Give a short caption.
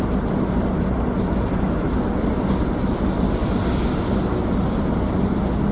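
Steady low rumble and hiss of vehicle or traffic noise.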